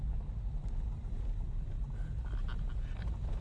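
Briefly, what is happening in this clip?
Renault Duster SUV crawling over a rough, stony dirt track, heard from inside the cabin: a steady low rumble of engine and tyres on the stones.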